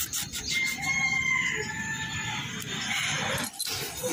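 A rooster crows faintly, one drawn-out crow starting about a second in, over light rustling and a few clicks from hands handling cut copper tubing.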